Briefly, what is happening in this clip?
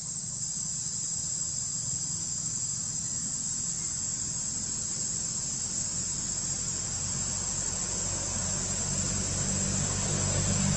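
Outdoor ambience of a steady, high-pitched insect drone over a low engine hum.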